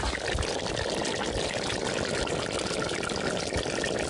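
Beef and tomatoes in a steel pot bubbling and sizzling in the juices the beef has released: a steady crackling hiss with many small pops.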